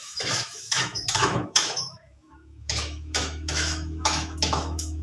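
Metal spatula scraping and knocking against a wok during stir-frying, a quick series of a dozen or so strokes. About halfway through, a low steady hum starts underneath.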